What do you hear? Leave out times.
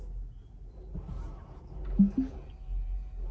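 Low rumble inside a Tesla's cabin as the car creeps into a parking space under its self-parking mode.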